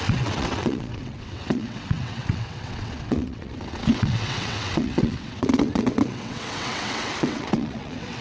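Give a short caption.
Fireworks display.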